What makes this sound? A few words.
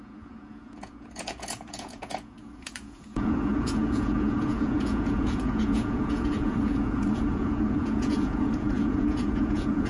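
appliance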